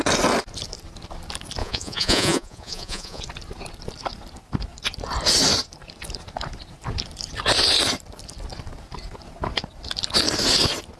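Close-miked slurping of long sauce-coated noodles: five long, loud slurps a couple of seconds apart, with wet chewing between them.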